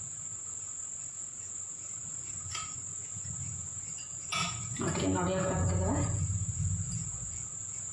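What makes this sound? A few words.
cricket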